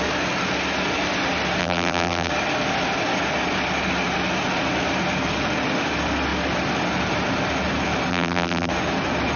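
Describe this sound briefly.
Diesel-electric locomotive R133 running as it draws a train of passenger carriages in along the platform.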